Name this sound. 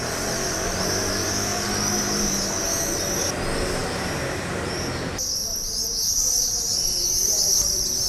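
birds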